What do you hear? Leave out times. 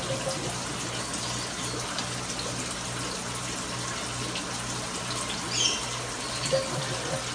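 Koi tank's water circulation: a steady, evenly pulsing pump hum under trickling water. Four short high chirps come at intervals over it.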